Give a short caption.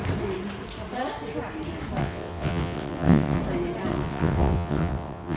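People talking.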